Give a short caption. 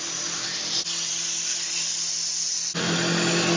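A belt grinder running with a steady hum while a forged Japanese-style knife blade is ground against the belt with a hissing rasp.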